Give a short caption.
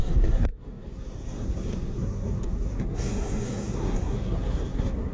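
Wind noise on the microphone over a steady low rumble aboard a small fishing boat at sea, with a few faint knocks.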